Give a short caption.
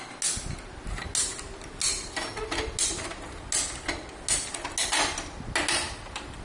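Irregular sharp knocks and clinks of steel kitchen utensils and vessels being handled on a countertop, about two dozen over the stretch.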